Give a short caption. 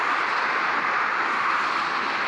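Steady, even roar of distant jet engines and motorway traffic blending into one continuous noise, with no rise, fall or separate events.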